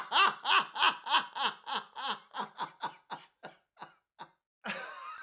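A man laughing hard, a rhythmic string of 'ha' bursts about three a second. The laughter slowly dies away, stops briefly near the end, then breaks out again loudly.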